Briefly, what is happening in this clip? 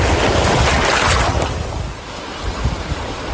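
Small sea waves washing in over a rocky shore.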